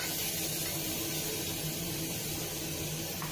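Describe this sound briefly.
Chopped tomatoes, onions and garlic sizzling as they fry in an aluminium pressure cooker on a gas burner, stirred with a slotted spoon: a steady hiss with faint scrapes of the spoon in the pan.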